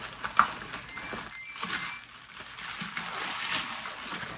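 Plastic poly mailer bag crinkling and rustling as it is torn open by hand, with a few sharp snaps of the plastic.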